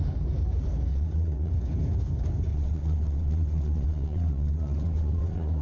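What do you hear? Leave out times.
Bucharest standard tram running along its track: a loud, steady low rumble of wheels on rails and running gear.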